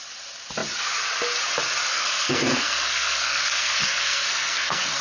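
Raw chicken pieces going into a hot pan of oil with sautéed garlic, ginger and onion: the sizzling jumps up sharply about half a second in and keeps going. A few sharp knocks against the pan come as the pieces go in and are moved with a wooden spoon.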